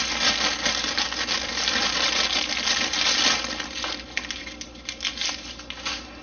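Clear plastic bag crinkling as a pair of compact binoculars is pulled out of it. The crinkling is dense and continuous for about three and a half seconds, then thins to a few scattered crackles and dies away near the end.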